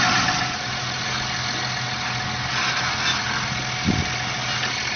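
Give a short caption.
Farm tractor engine running steadily while driving a big square baler.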